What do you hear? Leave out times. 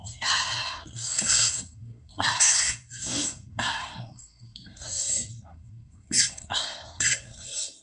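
Close-up eating sounds.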